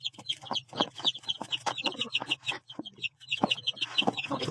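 Chickens calling in a quick run of short, high repeated notes, over sharp clicks of a knife cutting through raw squash.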